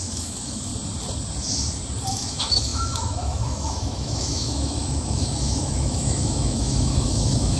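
Rainforest ambience: a steady high insect hiss with a few short, faint bird-like calls, over a low rumble that grows slightly louder near the end.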